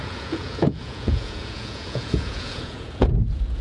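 Rain pattering steadily on a car, heard from inside the cabin, with a few knocks and a heavy thump about three seconds in.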